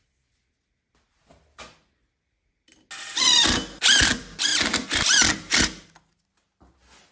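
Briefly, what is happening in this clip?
Handling noise from a rough log blank and its metal faceplate being fitted to a wood lathe.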